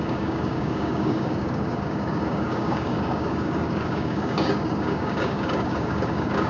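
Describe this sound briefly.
Pickup truck engine idling steadily, heard from inside the cab.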